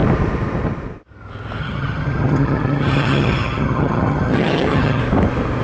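Suzuki V-Strom motorcycle riding along at road speed, its engine running under wind noise on the helmet camera's microphone. The sound drops out briefly about a second in, and there is a louder rush of noise about four and a half seconds in.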